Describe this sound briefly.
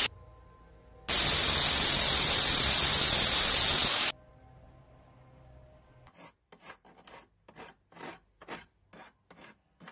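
An angle grinder cuts through the steel stem of an old engine valve.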